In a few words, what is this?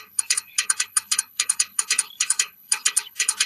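clicking mechanism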